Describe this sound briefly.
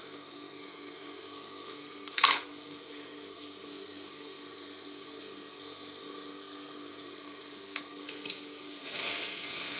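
Sewing machine motor humming steadily.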